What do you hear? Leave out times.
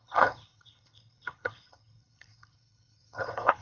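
Outdoor insects buzzing steadily and high.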